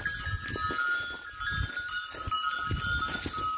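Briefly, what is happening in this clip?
Bells on a grazing flock of sheep clinking and ringing, several bell tones overlapping on and off, over a low rumble.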